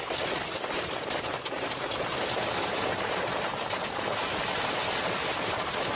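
Audience clapping and cheering, a dense even patter of many hands, with a short tone rising in just before the end.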